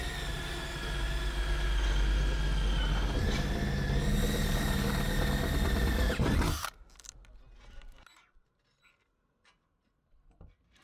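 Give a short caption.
Power drill boring a pilot hole through the van's sheet-metal roof.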